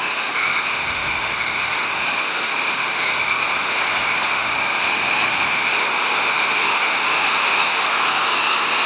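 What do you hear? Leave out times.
SkyLine Titanium Volcano ground fountain firework burning with a steady hiss that grows gradually louder as the flame turns into a spark shower.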